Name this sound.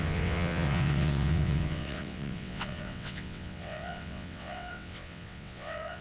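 chicken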